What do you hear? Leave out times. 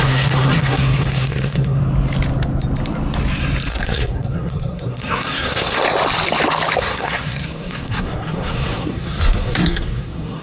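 Bass boat motor humming steadily.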